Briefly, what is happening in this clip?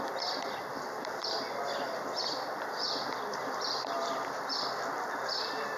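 Outdoor ambience: a steady rushing noise.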